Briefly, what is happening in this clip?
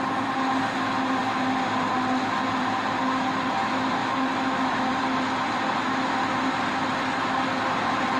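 Forage harvester chopping maize and blowing the silage through its spout into a trailer, with the tractor running alongside. It makes a steady machinery drone with a constant whine.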